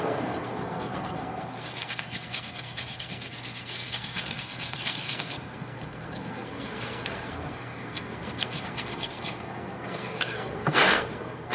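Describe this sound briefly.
A tissue rubbing stubborn, very dry old thermal paste off a graphics card's GPU die.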